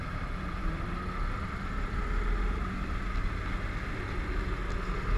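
Vintage fire truck's engine running with a low steady rumble as the truck drives slowly past.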